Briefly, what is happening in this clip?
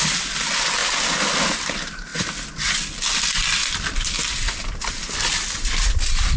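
Woven plastic sack rustling and crinkling as handfuls of charcoal and ash are scooped into it, with irregular scraping and small clinks of charcoal pieces.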